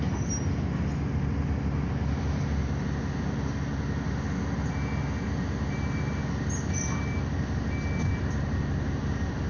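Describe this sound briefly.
Alexander Dennis Enviro400 double-decker bus driving, heard from inside the passenger cabin: a steady diesel engine drone with road and body noise.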